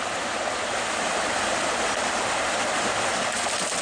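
Creek water running steadily over rapids. Near the end, splashing as a hooked trout thrashes at the surface.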